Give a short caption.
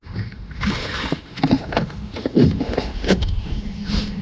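Scattered knocks and clatter against a small rowboat's hull, with brief splashy swishes, as a small pike is brought to the boat's side and landed by hand.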